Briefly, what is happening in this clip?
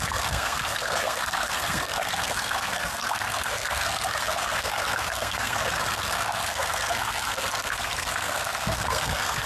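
Aquarium water trickling and bubbling steadily, with fine crackles throughout.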